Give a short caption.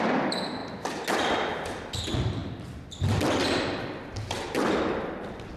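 A squash rally.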